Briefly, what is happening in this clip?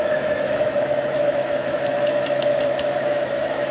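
Countertop blender motor running steadily, loud, blending a thick cauliflower-and-olive-oil purée.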